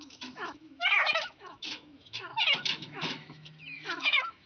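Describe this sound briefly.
Grey francolins calling.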